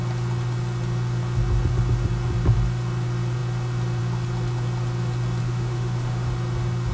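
Steady low hum of a computer picked up by the recording microphone, with a few soft knocks about one and a half to two and a half seconds in. Faint, quick mouse clicks follow in the second half as Pen-tool anchor points are placed.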